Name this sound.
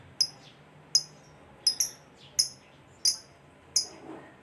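lovebird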